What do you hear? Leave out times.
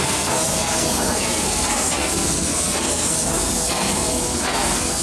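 Workshop background noise in a factory hall.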